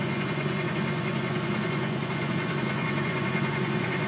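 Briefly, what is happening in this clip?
Small tractor's engine running steadily under load, driving an AGR Leopar 10 flail mulcher through pruned orchard branches.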